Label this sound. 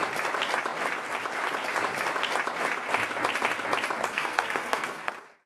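audience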